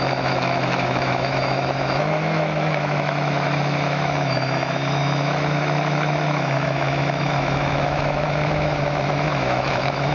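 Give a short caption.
TBS Discovery quadcopter's electric motors and propellers whirring faintly and steadily, their pitch stepping up and down several times in flight.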